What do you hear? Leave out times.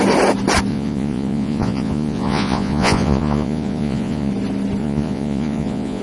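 Loose sand rustling and scraping as a viper shimmies its coils down into the sand to bury itself.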